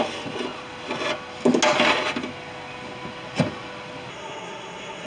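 A few scattered clicks and knocks from inside a Ford E350 van's rear cargo door, made as a hand gropes among the latch rods and linkage. The loudest is a short cluster about two seconds in, over a faint steady hum.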